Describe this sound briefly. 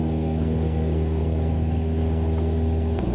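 Cessna 172 SP stall warning horn sounding a steady tone during slow flight.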